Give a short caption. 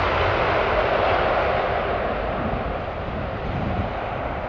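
Qantas Airbus A380's four Rolls-Royce Trent 900 turbofans running at taxi power as the jet rolls past.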